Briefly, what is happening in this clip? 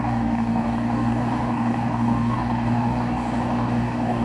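2014 Lamborghini Gallardo's 5.2-litre V10 idling steadily through its quad exhaust, loud and even with no revving.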